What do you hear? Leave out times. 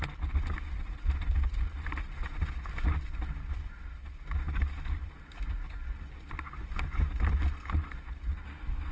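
Wind buffeting the camera's microphone and the rattle of a mountain bike riding fast down a rocky trail: a steady low rumble broken by frequent sharp knocks and clatters as the bike hits rocks.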